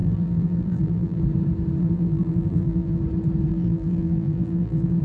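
Airbus A320-214 cabin noise while taxiing: the CFM56-5B engines run at low taxi power, heard as a steady low rumble with a steady hum tone over it.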